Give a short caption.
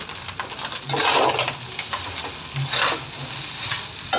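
Fried rice being stirred in a wok with a metal spatula: three scraping strokes over a faint sizzle.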